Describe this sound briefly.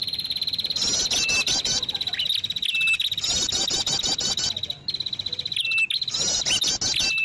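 Bird-lure recording of ashy tailorbird calls: rapid, high trilling phrases repeated again and again over a steady high-pitched tone. The loop breaks off briefly and suddenly several times.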